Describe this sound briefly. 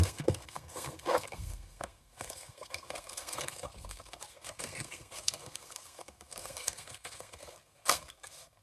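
Cardboard packaging being opened by hand: card and paper tearing, crinkling and rustling, with scattered sharp clicks and taps and a few louder snaps.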